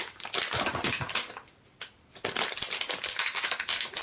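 Packaging of a blind-box enamel pin being opened by hand: rapid crinkling and crackling, with a short pause about halfway through.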